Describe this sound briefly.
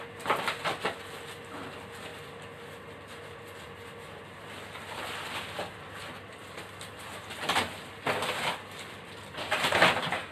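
Clothes and a bag rustling and knocking against a wooden wardrobe's shelves as they are taken out, in several short bursts.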